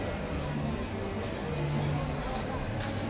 Villavicencio, Meta, Colombia - Mercados Campesinos 7 Marzo 2015
Ambientes Sonoros en los Mercados Campesinos que tienen lugar cada quince días en el polideportivo del barrio La Esperanza séptima etapa.
March 2015